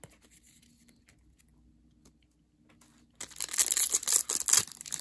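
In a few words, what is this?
card pack wrapper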